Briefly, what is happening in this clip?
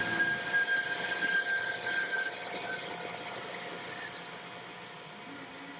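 Metal lathe running with its cutting tool turning down a threaded rod.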